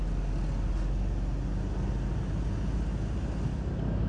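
Steady engine drone with wind and road noise from riding a motorcycle close behind a container truck, the low engine note holding even throughout.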